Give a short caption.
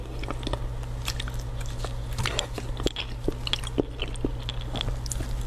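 Close-miked eating of spicy raw marinated crab: repeated biting and chewing, with crunches of crab shell. A steady low hum runs underneath.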